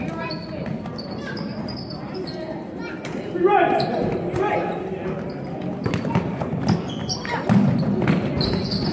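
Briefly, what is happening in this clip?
A basketball bouncing on a hardwood gym floor, with scattered voices calling out, all echoing in a large hall.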